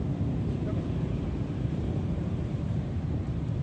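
Steady low rumble of busy city road traffic, cars and motorbikes passing close by.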